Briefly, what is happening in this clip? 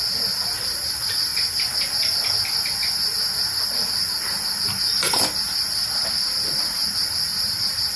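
A steady chorus of crickets trilling on one high pitch throughout. A few light clicks and knocks from parts being handled on the workbench break through.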